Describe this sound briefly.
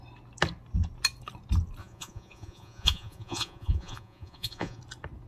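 A person chewing and eating spoonfuls of gumbo with rice: wet mouth sounds and scattered short clicks and smacks, over a steady low hum.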